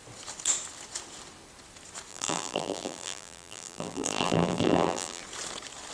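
Artificial flower stems being clipped off a bunch: a sharp snip about half a second in, then crackly rustling and crunching of the plastic flowers being handled, loudest a little before the end.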